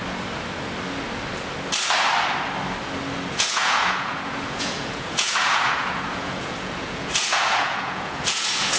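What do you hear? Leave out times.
VFC HK416C gas blowback airsoft rifle fired in semi-auto, one shot at a time, each a sharp crack of gas and cycling bolt that echoes in a large hall.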